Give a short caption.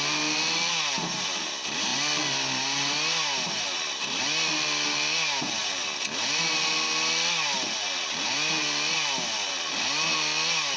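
Husqvarna 142 two-stroke chainsaw rapidly cross-cutting slab wood into short firewood pieces.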